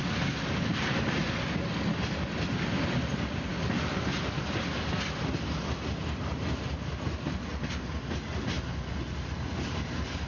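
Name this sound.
freight train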